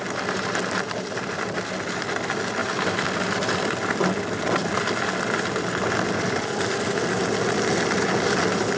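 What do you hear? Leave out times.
Riding noise from an electric unicycle on a dirt trail: a steady rush of tyre on dirt and air moving past.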